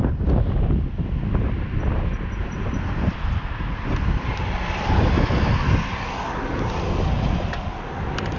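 Wind buffeting the microphone of a camera on a moving bicycle, with a city bus passing close by in the middle, its engine and tyres swelling to a rush and fading again.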